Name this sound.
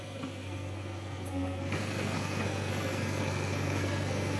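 diesel engine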